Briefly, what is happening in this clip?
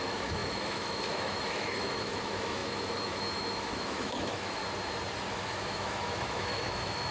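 Bosch BGS21X320 bagless cylinder vacuum cleaner running steadily, a high motor whine over the rush of air through the floor nozzle, with a few short knocks along the way.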